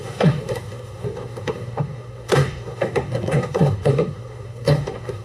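Metal clicks and clunks from inside a 1998 Chevy pickup's door as the inside door handle, its rods and the latch are worked by hand, with three sharper knocks about half a second, two and a half and five seconds in.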